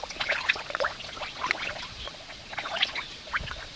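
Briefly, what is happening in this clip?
A crowd of koi thrashing at the pond surface, making rapid small splashes and water crackles.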